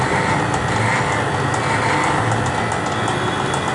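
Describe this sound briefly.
Corded electric pet clipper running steadily as it shaves through a St. Bernard's thick, matted coat.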